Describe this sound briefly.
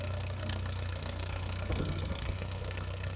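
Allis-Chalmers WD tractor's four-cylinder engine running steadily while the tractor works a box scraper through the feed-lot mud, with wind gusting on the microphone now and then.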